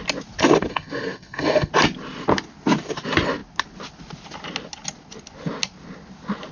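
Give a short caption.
Small metal parts and hand tools clicking and scraping against the cast-iron drill press head as it is assembled, in scattered short clicks.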